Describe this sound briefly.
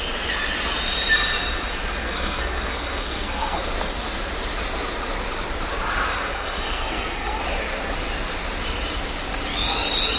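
Birds calling in short whistles and chirps, scattered and unevenly spaced, over a steady background hiss of outdoor ambience.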